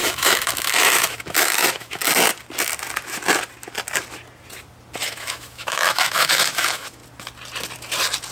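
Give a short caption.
The thin blade of a Smith & Sons Shoal fixed-blade knife slicing through a foam pool noodle.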